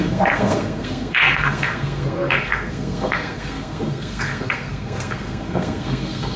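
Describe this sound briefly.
Billiard balls rolled by hand in boccette clicking sharply against one another and against the cushions.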